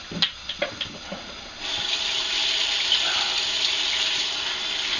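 A few light clicks, then about two seconds in a bathroom sink tap starts running steadily, the water splashing over hands being washed.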